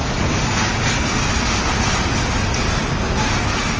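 Steady low rumbling noise with no let-up, like the inside of a moving vehicle.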